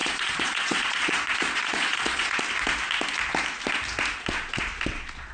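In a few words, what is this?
audience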